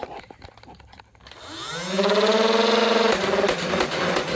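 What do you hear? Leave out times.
Nerf Rival Khaos motorized flywheel blaster fired on full auto.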